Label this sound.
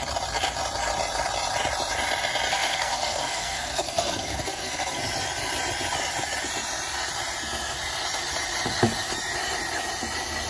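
steam cleaner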